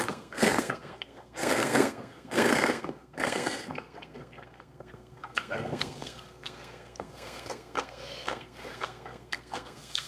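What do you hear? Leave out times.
Ramen noodles being slurped, a series of long noisy sucking slurps coming in clusters, with quieter chewing between.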